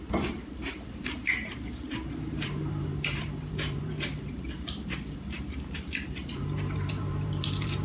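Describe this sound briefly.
Close mouth sounds of someone chewing and biting roasted duck: irregular smacks and clicks.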